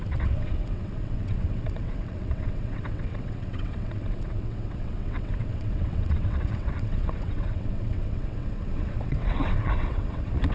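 H1 Hummer driving over a dirt trail, heard from its hood: a steady, muffled low rumble of engine and driving noise. A few sharp knocks and rattles come near the end.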